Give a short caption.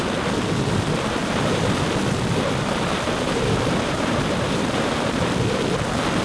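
Loud, steady rush of wind over the onboard keychain camera's microphone on an RC glider in flight, with no clear motor tone standing out.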